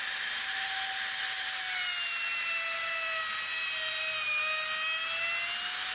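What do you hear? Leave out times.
Handheld electric router cutting plywood, shaping the curved cutout of a boat seat bulkhead.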